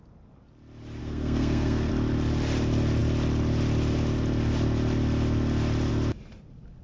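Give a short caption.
A boat motor running steadily at constant speed.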